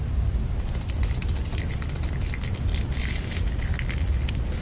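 A thin stream of vinegar essence poured from a bottle onto a rag in a vole hole, heard as a run of faint small ticks and spatters as the liquid hits cloth and soil.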